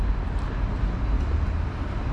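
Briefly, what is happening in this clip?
Steady city traffic noise: a continuous low rumble of passing vehicles.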